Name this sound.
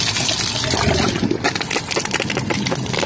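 water pump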